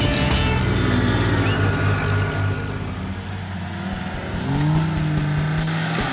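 Off-road 4x4 trial vehicle engine running, revving up about four and a half seconds in and holding the higher pitch for about a second.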